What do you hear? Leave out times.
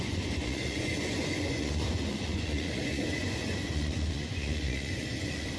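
Trenord push-pull regional train of MDVC coaches, pushed by electric locomotive E464 391, rolling past along the platform.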